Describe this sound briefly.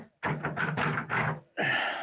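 Tempered-glass front panel of an InWin 925 aluminium PC case being unfastened and lifted off: a few light ticks.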